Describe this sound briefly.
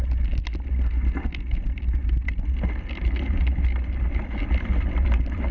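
Heavy wind buffeting on the microphone of a camera riding on a cyclocross bike across rough, wet grass, with scattered knocks and rattles from the bike on the bumpy ground.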